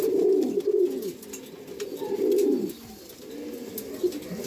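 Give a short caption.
Male rafeño domestic pigeon cooing repeatedly in breeding display.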